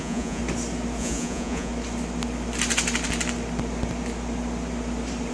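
A small plastic bottle in hand, rattling in a quick run of clicks about two and a half seconds in, over a steady low room hum.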